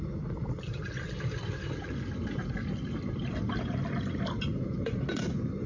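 Water poured from a glass jug into a metal saucepan, a steady splashing pour. A single sharp knock sounds about five seconds in.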